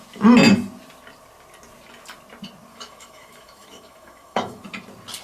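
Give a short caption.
A spoon clinking and scraping against small dishes in scattered light clicks.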